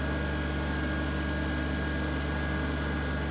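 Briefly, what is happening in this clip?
Yoshida YEG-280 soundproofed diesel welding generator running steadily with a low hum.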